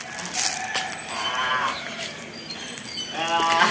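A faint animal call, one short wavering cry about one and a half seconds in, over light rustling and handling noise; PANN takes it for a farm animal such as a cow.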